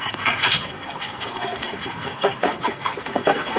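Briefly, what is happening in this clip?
Spatula stirring and scraping a thick jackfruit, jaggery and rice-flour mixture in a pan, in quick, irregular strokes.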